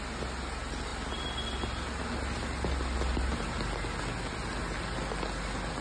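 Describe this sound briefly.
Steady rain falling on the ground and nearby surfaces, with a car engine running at low speed as the car creeps and turns.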